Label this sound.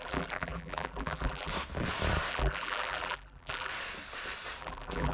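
sprayer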